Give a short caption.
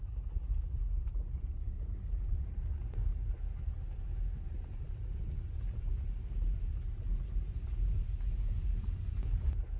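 Car driving on a rural dirt road, heard from inside the cabin with a window down: a steady low rumble of road noise and wind buffeting.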